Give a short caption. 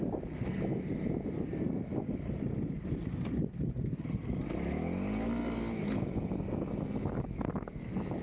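Honda CRF300L's single-cylinder four-stroke engine running while the bike is ridden.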